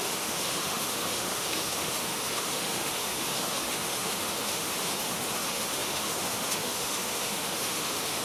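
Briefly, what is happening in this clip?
Steady rain: an even hiss scattered with many small drop ticks, with no thunder.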